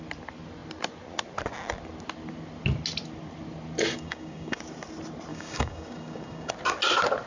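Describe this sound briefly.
Scattered soft clicks and crackles of a plastic water bottle being squeezed and handled.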